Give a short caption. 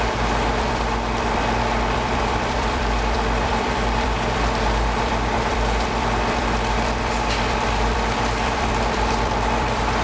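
Heavy engine idling: a constant, unchanging drone with steady humming tones.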